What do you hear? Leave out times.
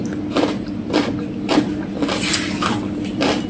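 Close-miked eating of raw cucumber and apple slices.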